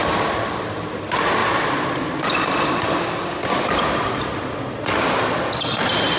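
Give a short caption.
Badminton rackets striking a shuttlecock in a fast doubles rally.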